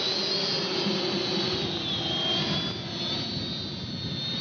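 Quadcopter's brushless motors and 8-inch props whining in flight at a distance, the whine wavering slightly in pitch as the motors correct its bobbling in the wind, and easing a little past the middle.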